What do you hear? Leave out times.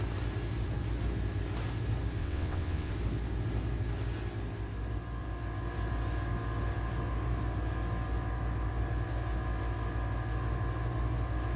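Outboard-powered motorboat running at speed over choppy water, with wind buffeting the microphone and the rush of spray and wake.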